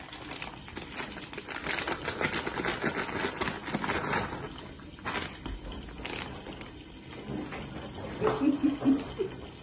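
Plastic packaging of pre-cooked udon noodles crinkling and crackling as the packets are handled and squeezed out over the pot. The crackling is thickest in the middle, with scattered clicks either side.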